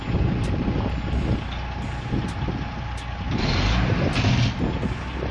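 Heavy dump truck's diesel engine running with a low rumble and a steady whine, with a burst of hissing about three and a half seconds in.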